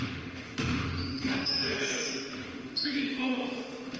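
Basketball bouncing on a hardwood gym floor, a few sharp bounces, with short high sneaker squeaks from players on the court, all echoing in a large gym.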